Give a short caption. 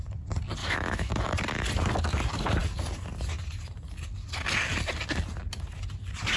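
Pages of a paper instruction booklet being turned and flipped by hand: irregular rustles and flaps of paper, with a few sharper snaps among them.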